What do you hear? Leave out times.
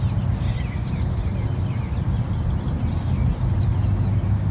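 Birds chirping and whistling in short phrases.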